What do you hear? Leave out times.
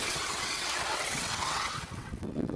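Hobao Hyper 7 brushless RC buggy (Castle Mamba Max on 4S LiPo) driven hard on a dirt track: a motor whine rising and falling with the throttle, over the hiss of tyres throwing dirt and gravel. The sound swells and drops back several times as it makes repeated passes.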